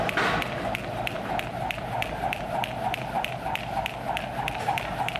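Jump rope skipping on a gym floor: evenly spaced taps of the rope and feet, about three a second, over a steady hum.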